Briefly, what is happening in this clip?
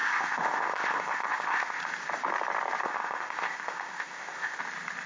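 Wind-blown snow skittering across the top of lake ice, heard underwater beneath the ice as a dense rain-like patter of fine ticks over a hiss.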